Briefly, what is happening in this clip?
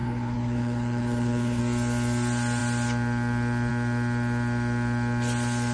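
SCULPFUN S10 30 L/min air assist pump, a small electric air compressor for a laser module, running with a steady hum and a hiss of air.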